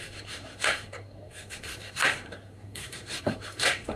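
Kitchen knife slicing a fresh young onion into half rings on a plastic cutting board. Three sharp cutting strokes come about a second and a half apart, with fainter cuts and scraping between them.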